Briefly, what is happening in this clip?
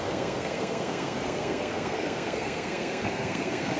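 Shallow river rushing steadily over rocks and small rapids.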